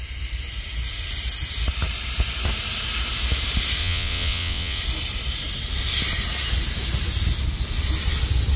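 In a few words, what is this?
steam locomotive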